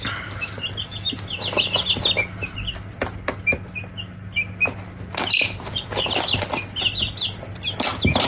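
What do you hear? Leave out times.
Two-week-old chicks in a brooder cheeping: many short, high peeps in quick runs, with a few sharp taps.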